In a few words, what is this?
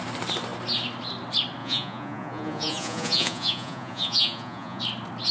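sparrow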